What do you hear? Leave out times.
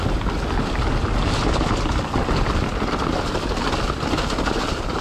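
Electric mountain bike on Michelin downhill tyres riding fast down a wet trail: a steady rush of tyre and trail noise with frequent knocks and rattles from rocks and roots, and wind buffeting the microphone.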